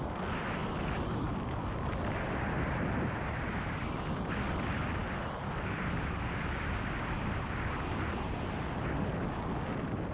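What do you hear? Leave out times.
Wind buffeting a GoPro's microphone while skiing downhill, as a loud, steady rumbling rush. Skis hiss over groomed snow beneath it.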